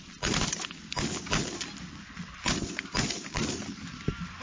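Shotgun shots fired at passing geese: about six sharp reports spread over roughly three seconds, each followed by a short echo.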